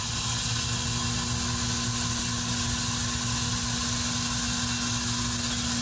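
Pneumatic pistol screwdriver running on compressed air: a steady loud hiss with a faint hum underneath, which stops about six seconds in with a short sharp burst.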